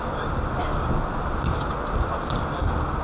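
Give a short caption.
A football being kicked and bouncing on an artificial-turf pitch.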